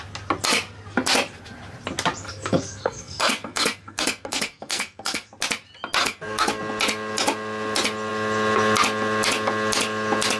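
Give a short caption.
Workshop woodworking sounds: irregular sharp knocks and taps of tools on wood throughout.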